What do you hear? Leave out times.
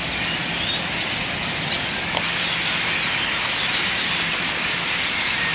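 A large flock of birds calling together in a dense, continuous chatter, with street traffic underneath.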